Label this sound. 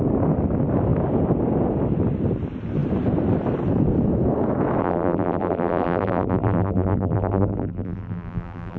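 wind noise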